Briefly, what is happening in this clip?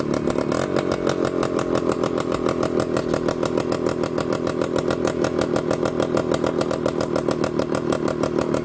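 Yamaha RS 100's single-cylinder two-stroke engine running and being revved.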